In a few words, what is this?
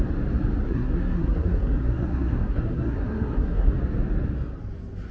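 traffic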